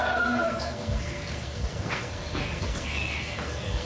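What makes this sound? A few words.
rooster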